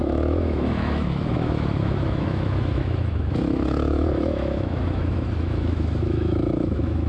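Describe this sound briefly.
2007 Suzuki RM-Z450's single-cylinder four-stroke engine under race load, its revs rising and falling again and again through the gears.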